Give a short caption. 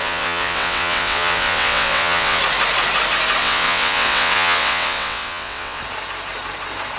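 Dump truck's engine idling steadily.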